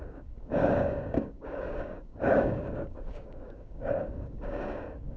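A man breathing hard and deeply after a motorcycle crash, several heavy breaths about one every second and a half.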